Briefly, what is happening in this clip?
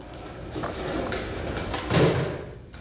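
Skateboard wheels rolling on a concrete floor, building up.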